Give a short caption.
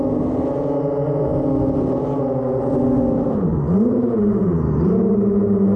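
A 10-inch FPV quadcopter's brushless motors and propellers, heard from the onboard camera, whining steadily in fast flight.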